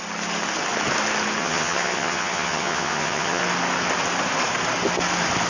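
Steady rain falling, an even hiss, with a few sharper taps of drops about four and a half seconds in.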